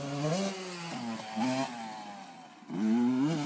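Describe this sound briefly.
Dirt bike engine revving hard as the bike rides past, its pitch climbing and dropping again and again with the throttle and gear changes.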